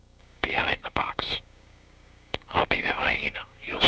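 A person whispering: two short whispered phrases, each about a second long.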